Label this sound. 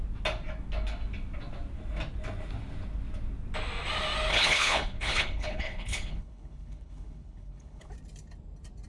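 power drill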